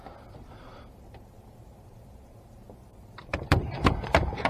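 An arrow-shot cownose ray thrashing on an aluminium diamond-plate boat deck: a quick run of loud slaps and knocks starting about three and a half seconds in, over a low steady hum.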